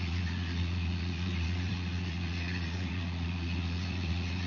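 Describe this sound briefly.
John Deere 6620 tractor's six-cylinder diesel engine running steadily under load as it pulls a Claas Rollant 255 round baler-wrapper through the hay, growing louder as it comes closer.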